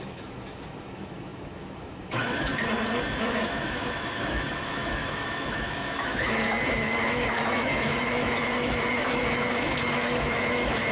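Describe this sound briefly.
A knock.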